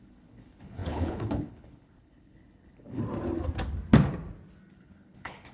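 Wooden kitchen drawer slid along its runners twice, the second slide ending in a sharp knock as it shuts, with a lighter click near the end.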